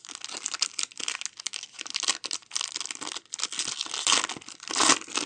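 Foil wrapper of a Panini Crown Royale basketball card pack being torn open and handled, a dense crinkling and crackling of the foil. It swells loudest about four and five seconds in, then stops shortly before the end.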